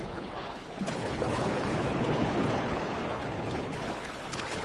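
Seawater rushing and splashing as a great white shark breaches and falls back into the sea, a dense steady rush that grows louder about a second in.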